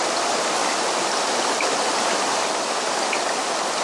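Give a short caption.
Steady rushing of a mountain stream, an even hiss that doesn't change.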